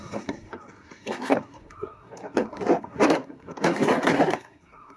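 Hard plastic tool-set cases knocking and scraping against each other as they are shifted around in a metal toolbox drawer, in a string of short, irregular clatters that are densest near the end.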